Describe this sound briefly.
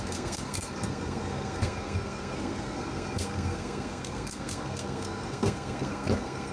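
Kitchen scissors snipping through a needlefish as it is cleaned at the sink: a string of irregular sharp snips and clicks over a faint steady hum.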